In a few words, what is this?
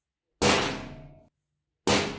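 hammer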